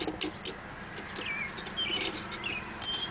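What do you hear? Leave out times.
Small birds chirping and singing over and over, with scattered sharp clicks and light knocks of metal sharpener parts being handled.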